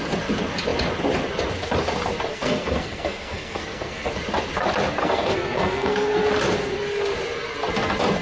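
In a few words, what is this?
calf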